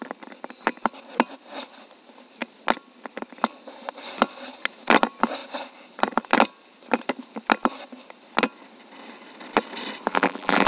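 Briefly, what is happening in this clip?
Airflow in flight buffeting a paraglider pilot's camera microphone, heard as irregular crackles and rustles that come and go unevenly.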